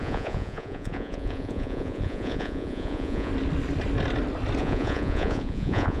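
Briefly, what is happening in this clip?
Wind buffeting a helmet-mounted action camera's microphone while a mountain bike rides a dirt trail, mixed with the rumble and rattle of the tyres and bike over the ground.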